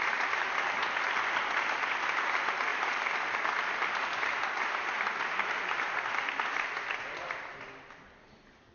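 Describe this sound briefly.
Audience applauding steadily in a concert hall.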